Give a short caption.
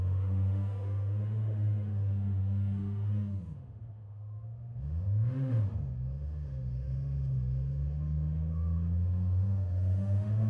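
Demolition derby mini trucks' engines running hard in a steady drone.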